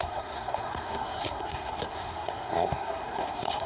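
Irregular sharp knocks and clicks, about two a second, over a steady outdoor background hum, with a few short bird chirps near the end.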